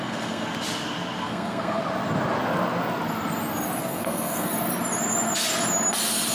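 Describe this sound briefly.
City transit bus pulling up to the stop.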